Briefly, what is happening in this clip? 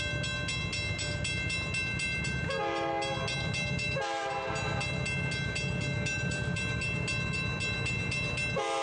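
Grade-crossing bell ringing steadily while an approaching diesel locomotive sounds its horn several times for the crossing, the last blast the longest and loudest.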